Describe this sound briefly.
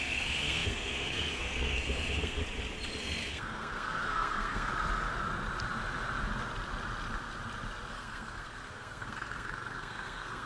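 Car on the move.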